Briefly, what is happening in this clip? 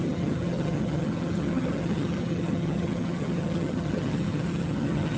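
WD115 rice combine harvester's engine and machinery running steadily while it cuts rice in a muddy paddy, a loud, even hum with no change in pitch.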